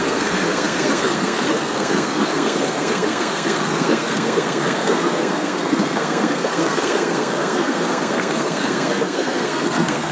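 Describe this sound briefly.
Steady rush of river water flowing past.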